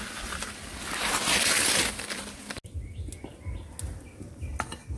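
Outdoor ambience: a hissing rush of noise swells and fades about two seconds in. After a sudden cut comes a quieter background with faint bird chirps and a few light clicks.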